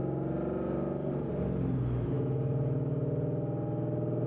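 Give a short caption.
Paxton-supercharged Ford Mustang GT's Coyote 5.0 V8, heard from inside the cabin while driving at low revs under 3,000 rpm.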